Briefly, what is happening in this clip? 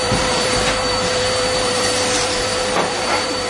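Numatic Hetty cylinder vacuum cleaner running steadily, its motor holding one steady whine over the rush of air, sucking through the hose and bare wand along the floor. A few small knocks as the wand touches the floor and kitchen units.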